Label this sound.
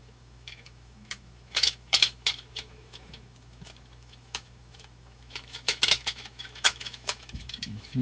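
action figure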